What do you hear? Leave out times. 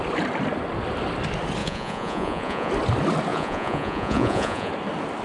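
Rushing river water splashing around a small inflatable boat, with wind buffeting the microphone.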